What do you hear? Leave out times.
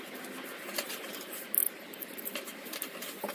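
Small scattered clicks and scratchy taps, about eight or nine of them, from a screwdriver bit and a soldering iron's plastic handle being handled as the iron is put back together, over a steady background hiss.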